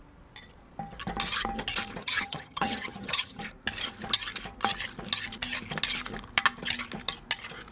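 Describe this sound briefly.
Som tam being made in a clay mortar with a wooden pestle and a metal spoon. Scattered sharp clicks and knocks come first.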